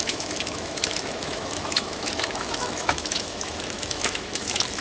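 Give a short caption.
Wood fire crackling and popping inside a gas-stove body converted to burn wood, with an egg sizzling in a frying pan over a burner.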